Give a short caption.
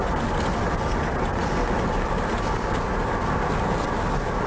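Steady low rumble of engine and tyre road noise inside a moving car.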